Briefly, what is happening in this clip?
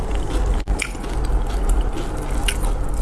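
Close-miked crunching bites and chewing of crispy fried food over a steady low hum.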